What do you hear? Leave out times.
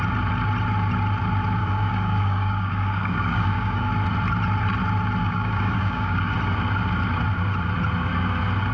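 Off-road vehicle engine running steadily under load on a trail climb: a low, even drone with a thin, slightly wavering whine above it.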